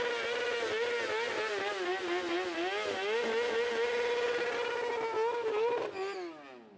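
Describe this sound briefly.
Sportbike engine revving hard and held high, its pitch wavering up and down.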